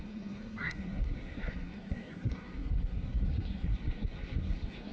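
Wind buffeting the microphone in uneven low rumbles and thumps, with a few short bird chirps in the first two seconds.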